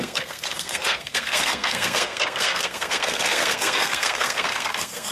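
Wrapping paper tearing and crinkling as a gift box is unwrapped and its lid lifted, a dense run of quick crackles that dies away about five seconds in.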